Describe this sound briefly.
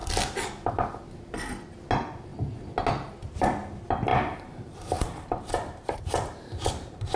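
Chef's knife dicing celery and carrot on a wooden chopping board.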